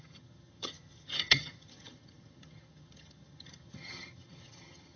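A few sharp clicks and clinks of pliers working the pin and rollers of a window balance pulley, the loudest about one and a half seconds in, over a steady low hum.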